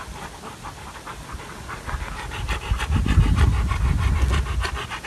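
Wind buffeting the microphone: a low rumble swells about two seconds in and fades before the end, over a faint scratchy crackle.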